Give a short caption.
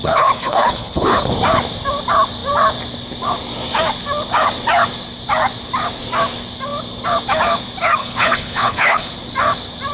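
A pack of hunting hounds, young puppies among them, baying faintly in the distance: many short, overlapping barks coming in bursts with brief lulls, the voices hounds give while running a track.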